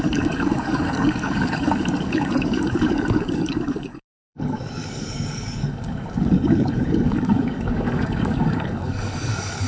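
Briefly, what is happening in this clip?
A scuba diver breathing through a regulator underwater, heard inside a camera housing.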